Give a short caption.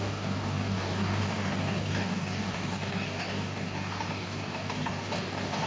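Derette XC1100 mini tracked loader running steadily with a low drone as it drives on a concrete floor, its rubber tracks in the resonance that shakes the machine on concrete.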